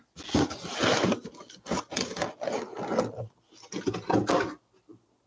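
Shrink-wrapped trading-card hobby boxes being pulled out of a cardboard shipping case and set down on a table: an irregular run of cardboard rustles, scrapes and knocks, with one sharp click a little after halfway.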